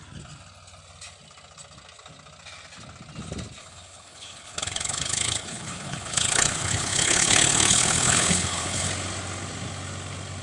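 Swaraj tractor's diesel engine running close by, coming in loud about halfway through and loudest as the tractor pulls its trolley across soft, muddy field ground.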